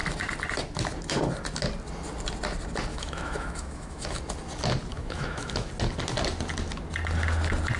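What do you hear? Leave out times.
Small stiff brush scrubbing crusty dried mud off an RC buggy's suspension arms and chassis: quick, scratchy back-and-forth strokes in irregular flurries.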